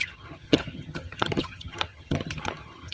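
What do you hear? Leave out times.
Irregular light knocks and taps on the wooden hull of a small outrigger canoe during handline fishing, as line is hauled in and fish are taken off the hooks, over a faint low rumble.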